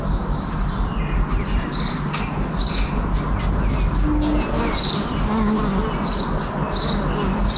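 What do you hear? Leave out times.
Bees buzzing.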